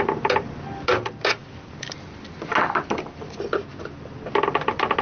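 Sharp metallic clicks and clinks as pliers, then a small screwdriver, work a retaining clip back onto a turntable's centre spindle; near the end a quick run of rapid clicking.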